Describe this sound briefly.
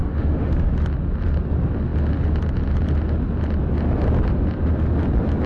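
Car driving, heard from inside the cabin.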